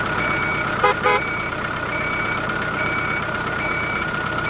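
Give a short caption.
Truck engine idling steadily.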